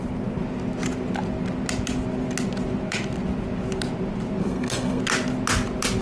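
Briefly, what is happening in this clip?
Plastic diffuser lens being pressed into an aluminium LED channel, snapping in with sharp clicks. A few scattered clicks come first.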